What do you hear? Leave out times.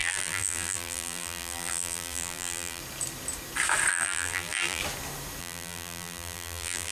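Small metal snaps, swivels and hooks of a wire fishing rig clicking and clinking as they are handled on a tabletop, in irregular clusters of sharp ticks with short quiet gaps between them.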